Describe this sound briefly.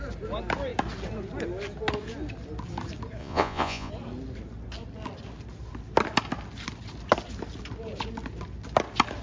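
Paddleball rally.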